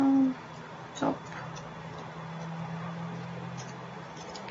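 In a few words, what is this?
voice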